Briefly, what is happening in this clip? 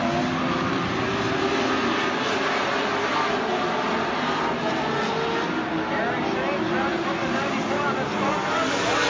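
A pack of late model stock cars racing on a short oval, their V8 engines rising and falling in pitch as they lap.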